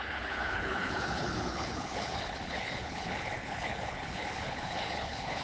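Amtrak passenger train, led by a Siemens ACS-64 electric locomotive, running through the station at speed: a loud, steady rush of steel wheels on the rails as the stainless-steel passenger cars pass close by.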